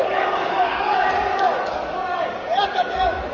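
Men shouting from around the cage in an arena hall, a string of short high-pitched calls while the fighters clinch. A dull low thump comes about three seconds in.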